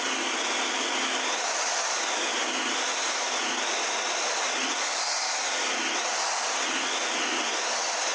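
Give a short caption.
Steady, loud rushing noise inside the cockpit of a Canadian Forces CT-114 Tutor jet in flight: its single turbojet engine and the airflow over the canopy, with a faint steady hum beneath it and no break.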